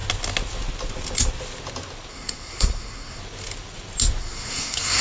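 Grafting knife paring the freshly cut top of a wild pear rootstock: light scraping of blade on wood with small clicks, and three sharper clicks at even spacing.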